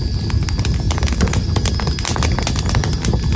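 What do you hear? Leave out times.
Crackling wood fire: irregular snaps and pops of burning logs over a low, steady rumble of flames.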